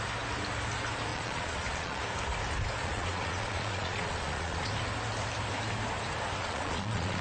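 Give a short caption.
Steady rain falling.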